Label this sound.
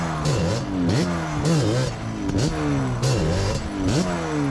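ATV engine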